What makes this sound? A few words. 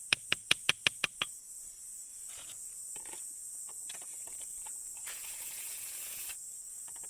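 metal tool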